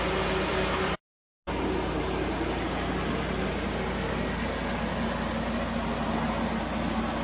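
Toyota Altezza RS200's 3S-GE 2.0-litre inline-four idling steadily. The sound drops out completely for about half a second around a second in, then the steady idle resumes.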